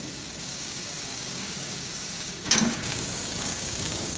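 Fiber laser cutting machine cutting black steel plate, with a steady hiss. About two and a half seconds in there is a short, loud burst, and the hiss is louder after it.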